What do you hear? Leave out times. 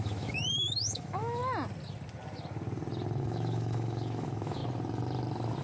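A motorcycle engine running steadily, with a low pulsing hum.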